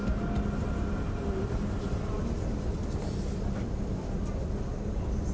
on a train from bratislava to stadlau